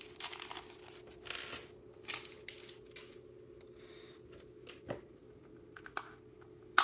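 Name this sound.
plastic bag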